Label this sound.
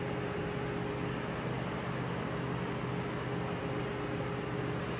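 machine hum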